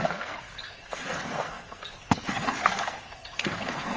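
Water splashing and sloshing as a plastic-bottle raft is paddled by hand across a pond, in irregular small surges, with one sharp click about two seconds in.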